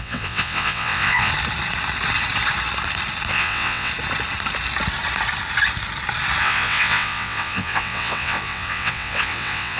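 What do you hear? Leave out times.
Food sizzling in oil in a pan over a small wood-burning twig stove, a steady hiss broken by many sharp crackles and pops from the fire and the hot fat.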